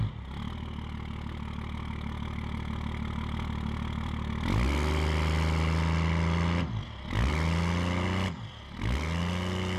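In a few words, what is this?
diesel engine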